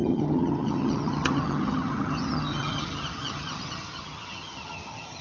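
Many small birds chirping and twittering in quick short calls, over a low rushing noise that slowly fades away.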